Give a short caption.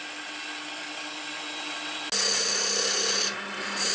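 Wood lathe running with a steady hum while sandpaper is held against the spinning wooden spindle, giving a steady sanding hiss.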